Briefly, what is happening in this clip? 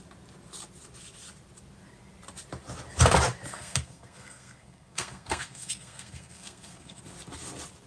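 Paper and cardstock being handled on a desk.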